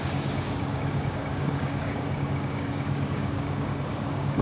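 A heavy diesel engine running steadily at an even pitch.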